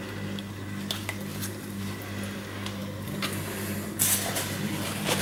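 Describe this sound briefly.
Tissue rubbing and wiping around the heating plate in the base of a Tommee Tippee electric steriliser, clearing limescale loosened by vinegar.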